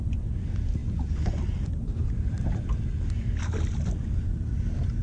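Steady low wind rumble on the camera microphone in a small drifting boat, with faint scattered ticks as a spinning reel is wound in against a heavy hooked fish.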